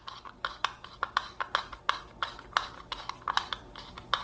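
A small screw being turned by hand with a screwdriver down through the centre of a lamp fitting: a run of small, sharp clicks and scrapes, several a second.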